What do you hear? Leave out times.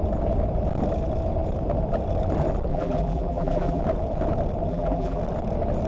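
Volvo 8900LE city bus driving, its engine and road noise running steadily under a constant whine.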